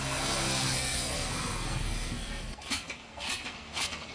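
A steady engine hum for about three seconds. Then a borehole drilling rig clanks sharply and regularly, roughly every half second, as it drills a soil-test borehole.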